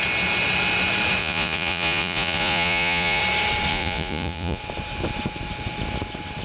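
Machinery running with a steady hum and a steady high whine. From about four seconds in, the higher part drops away and irregular knocks and bumps come through.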